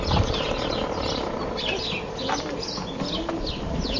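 Small birds chirping busily: a string of short, high, quickly falling chirps, several a second, fairly faint.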